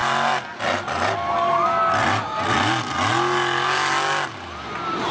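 Monster truck engine revving up and down in a series of throttle bursts, two of them longer, with a brief drop-off near the end before it picks up again.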